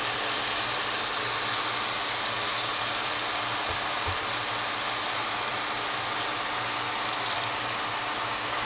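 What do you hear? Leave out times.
Pancake batter sizzling in hot oil in a frying pan: a steady hiss that slowly fades.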